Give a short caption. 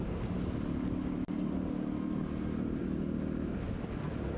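Go-kart's small engine running at speed, heard onboard; its pitch climbs slowly, sags and climbs again several times as the kart accelerates out of corners and slows into them.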